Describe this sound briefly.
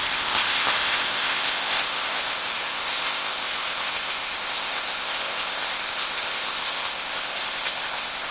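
Bacon-wrapped meatballs sizzling on a gas grill's grate as barbecue sauce is brushed on: a steady high hiss with a few faint ticks.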